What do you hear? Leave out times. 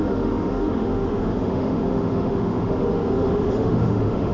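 Mercedes-Benz Citaro C2 G articulated bus under way, its engine running steadily with its note rising and falling as it drives, over a low rumble.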